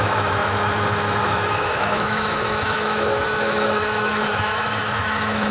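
Hand-held immersion blender running steadily with its blade submerged, puréeing cooked pumpkin and carrot soup in a stainless steel pot; a steady motor hum with a high whine. Near the end it is switched off and the motor winds down, the whine falling in pitch.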